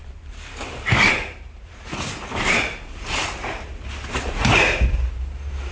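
Karate gi snapping with each punch, block and turn as a student performs the kata Heian Shodan at full speed, about six sharp swishes roughly every second and a half, with a few dull foot thuds on the tatami mat.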